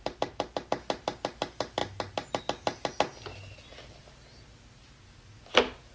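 A rapid, even run of light clicks or taps, about eight a second, lasting some three seconds, then a single louder knock near the end.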